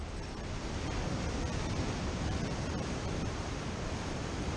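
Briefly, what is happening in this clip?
Ocean surf breaking and washing up a sandy beach.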